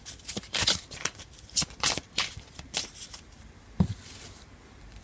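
A deck of divination cards being shuffled by hand: a run of crisp card snaps and taps that eases off about three and a half seconds in, followed by a single soft thump about four seconds in.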